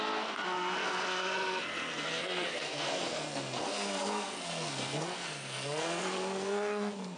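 Rally car engine revving hard on a gravel stage. Its pitch climbs and drops with gear changes and lifts, with a deep dip and climb a little past the middle.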